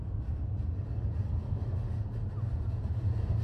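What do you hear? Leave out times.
Street traffic and a train running on the elevated railway overhead.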